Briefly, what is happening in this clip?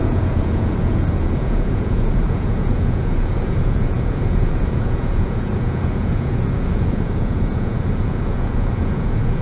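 Bone-stock 2018 Ford Focus ST cruising at highway speed, heard from inside the cabin: a steady low engine drone over tyre and road noise.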